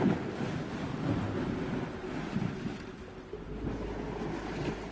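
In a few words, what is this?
waves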